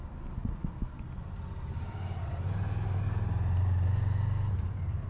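A passing motor vehicle's engine: a low rumble that builds to its loudest about three and a half seconds in, then eases off. A few light knocks sound about half a second in.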